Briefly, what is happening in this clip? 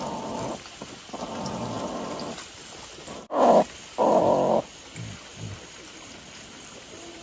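A broody hen on her straw nest growls harshly in several rasping bursts.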